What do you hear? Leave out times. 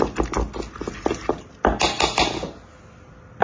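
Pestle grinding and knocking in a mortar, working coarse pesto of hazelnuts, parsley and olive oil.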